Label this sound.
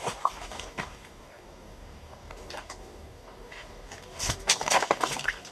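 fish handling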